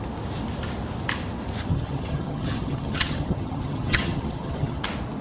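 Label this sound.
footsteps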